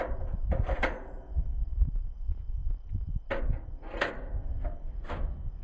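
A series of sharp knocks, each with a brief ring, in two groups: three within the first second or so, then three more from about three and a half seconds in, over a low steady rumble.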